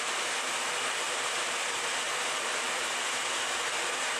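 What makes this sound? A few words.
hot-air blower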